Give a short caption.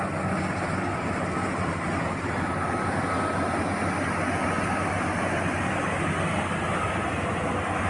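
Paddy combine harvester running steadily while cutting and threshing rice: a loud, continuous mechanical din of engine and threshing machinery.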